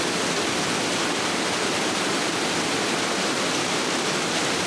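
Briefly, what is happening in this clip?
Whitewater river rapids rushing steadily.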